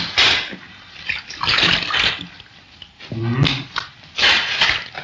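Bread dough being kneaded by hand in a wooden trough: a series of irregular strokes, about one a second, with a short lower-pitched sound about three and a half seconds in.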